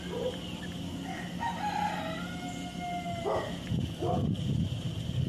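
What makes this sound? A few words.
birds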